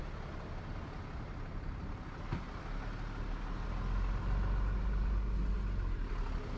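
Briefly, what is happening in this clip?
Tow truck's engine running as the loaded truck moves slowly, a steady low drone with road and tyre noise.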